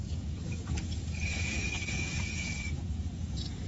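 Steady low rumble aboard a small fishing boat, with a thin, steady high whine held for about a second and a half midway.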